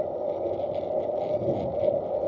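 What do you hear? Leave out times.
Steady rolling noise of wheels running on an asphalt path, heard through a waterproof action-camera housing: an even hum with a constant stream of small ticks and rattles.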